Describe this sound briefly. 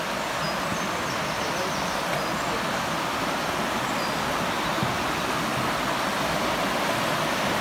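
The River Ffyddion rushing over rocks in a steady, even wash of water noise, growing a little louder as the stream comes closer.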